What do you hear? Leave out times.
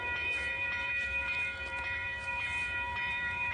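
An approaching Amtrak passenger train sounds its horn.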